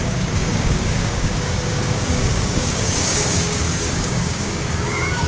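Small waves breaking and washing in shallow surf, with wind rumbling on the microphone. A brighter hiss of washing water swells briefly about halfway through.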